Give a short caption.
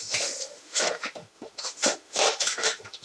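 Plastic wrapping on trading-card packs and boxes crinkling and tearing as a box is torn open and its packs handled: an irregular run of crackles with a few sharper rips.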